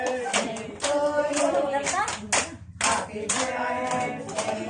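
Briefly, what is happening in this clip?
A group of people clapping their hands in a steady rhythm while singing together.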